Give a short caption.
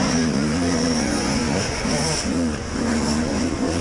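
Motocross bike engine revving hard under racing throttle.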